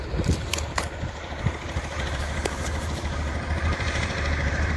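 Distant logging truck engine, coming in empty, running steadily and growing gradually louder as it approaches, with a few sharp crackles early on.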